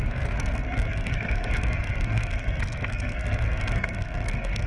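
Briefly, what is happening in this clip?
Steady rushing noise of a dogsled gliding over packed snow, with wind buffeting the microphone.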